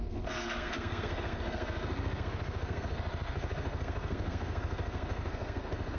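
Honda CBR250R's single-cylinder engine idling with a steady, fast low putter. A couple of light clicks come near the end.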